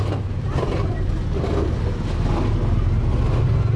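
Street traffic ambience: a steady low engine hum from motor vehicles on the road, with faint voices and small knocks.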